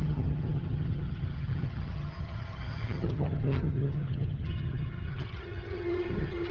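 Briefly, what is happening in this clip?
Electric bike motor whining at a steady pitch under way.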